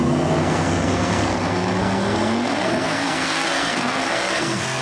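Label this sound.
drag car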